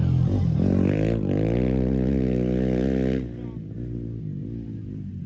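Motocross dirt bike engines revving hard, the pitch rising and falling through the revs. The sound is loud for about four seconds, then drops suddenly to a quieter, more distant engine sound.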